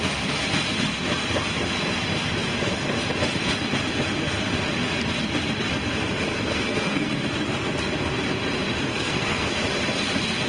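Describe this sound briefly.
CSX freight train's covered hopper cars rolling past close by: a steady, loud rumble of steel wheels on the rails, with a rapid run of wheel clicks all through.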